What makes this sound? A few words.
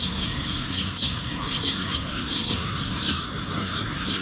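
birds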